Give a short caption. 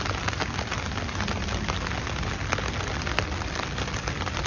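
Heavy rain falling steadily: an even hiss dotted with many small ticks of single drops.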